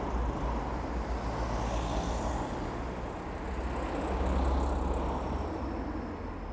Anderlecht, Belgium - Traffic in Av Francois Malherbe
Louder traffic in this busier street. After walking past the quiet areas and gardens you definitely notice the difference here. The close cars prevent one from from hearing into the distance. Sound has closed in again.